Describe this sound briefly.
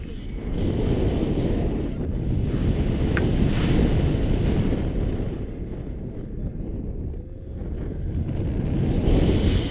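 Airflow buffeting a camera microphone during paraglider flight.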